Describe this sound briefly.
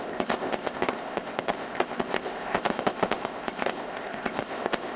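Aerial fireworks display in a rapid, unbroken barrage.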